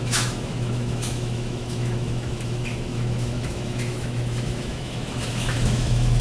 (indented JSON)
{
  "title": "W Lafayette Ave, Baltimore, MD, USA - Dryer cycle",
  "date": "2019-09-03 15:45:00",
  "description": "A dryer containing a pair of jeans and other items of clothing.",
  "latitude": "39.31",
  "longitude": "-76.62",
  "timezone": "GMT+1"
}